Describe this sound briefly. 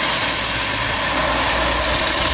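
Liquid poured from a kettle onto Krot drain-cleaner granules packed in a car heater core, hissing and fizzing as the caustic reacts, with a low steady rumble underneath.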